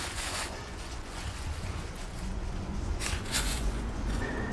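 Food-stall kitchen noise: a steady low rumble with short bursts of rustling and hissing near the start and about three seconds in, as plastic bags of boiled offal are handled and a steaming sundae pot is opened.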